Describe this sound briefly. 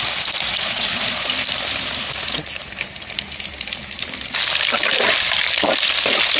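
Marinated chicken 65 pieces frying in hot oil in a kadai.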